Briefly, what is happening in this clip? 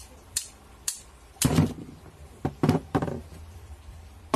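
Hammer tapping on the electric fan's metal parts.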